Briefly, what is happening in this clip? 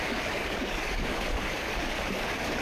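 Steady rain falling on the open water of a lake, an even patter of drops on the surface that does not change.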